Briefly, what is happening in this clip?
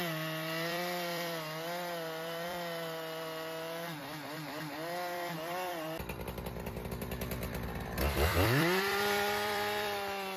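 Large chainsaw running at high revs under load as it cuts into a thick pine trunk.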